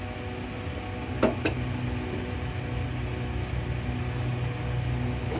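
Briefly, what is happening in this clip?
A steady low mechanical hum, over which a metal spatula clinks against a steel kadai of simmering curry.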